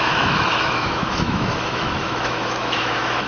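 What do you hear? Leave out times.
Outdoor field ambience dominated by wind buffeting the microphone, an uneven low rumble.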